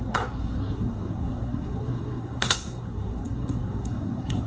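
A few sharp clicks and small cracks of snow crab shell being snapped and picked apart by hand, the loudest a quick pair about two and a half seconds in, over a low steady hum.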